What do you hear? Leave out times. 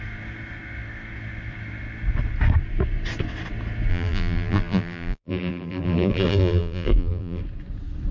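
Small wooden fishing boat's engine running steadily while under way, with a few sharp clicks.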